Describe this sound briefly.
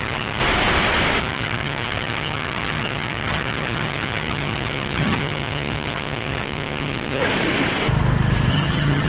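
A small motorcycle engine running.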